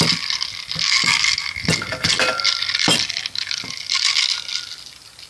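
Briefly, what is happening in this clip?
Cocktail shaker stuck shut by a vacuum seal being knocked to break it open: a handful of sharp knocks and clinks.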